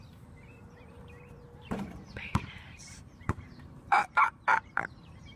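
A basketball bouncing twice on asphalt, about a second apart, then a rapid run of five short, loud vocal cries.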